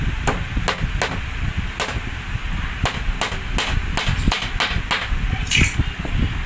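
Hammer driving steel nails into a wooden board: about a dozen sharp taps, coming faster and closer together around the middle.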